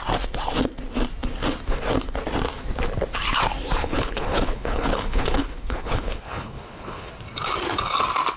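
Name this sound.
ice eating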